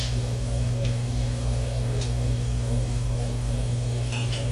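Steady low hum with room tone, as on a surveillance recording, with a few faint, brief rustles of movement: papers handled at a table.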